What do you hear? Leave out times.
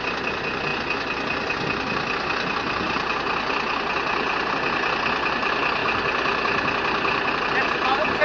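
A vehicle's engine running steadily, heard from inside the vehicle, as a constant even drone.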